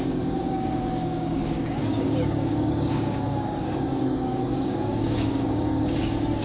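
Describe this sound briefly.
Engine and drivetrain of the bus running continuously as it travels, heard from inside the passenger saloon, with the engine note rising and falling a few times as it changes speed. Short knocks and rattles from the bodywork come through now and then.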